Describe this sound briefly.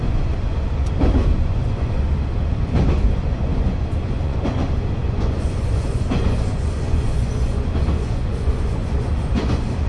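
Diesel railcar running along the line, heard from on board.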